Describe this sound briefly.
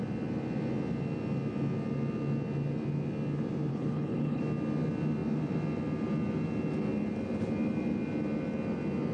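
Airbus A319's CFM56-5A jet engines heard from inside the cabin at takeoff power: a loud, steady engine noise with humming fan tones as the aircraft rolls down the runway and lifts off into the climb.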